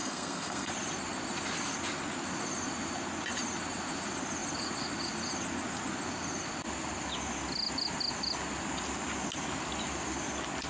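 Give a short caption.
Steady high-pitched insect drone.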